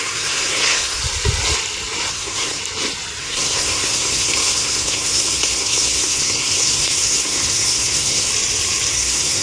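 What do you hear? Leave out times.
Food frying and sizzling in a pan or pot.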